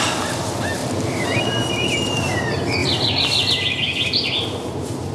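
Garden ambience: small birds chirping, then a quick trilling call a little after the middle, over a steady low background noise.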